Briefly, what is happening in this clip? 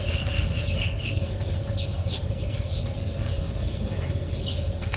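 Small birds chirping and calling, many short high notes throughout.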